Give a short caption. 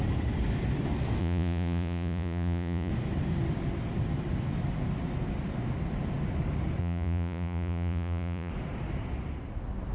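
Belo Horizonte Metro electric train running on the rails: a loud, steady rumble of wheels on track.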